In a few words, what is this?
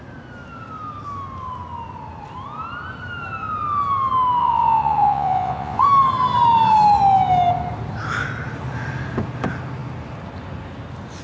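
siren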